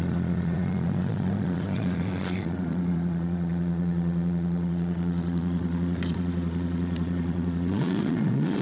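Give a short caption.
Chevrolet Silverado pickup cold start: the key-in-ignition buzzer sounds while the starter cranks the engine.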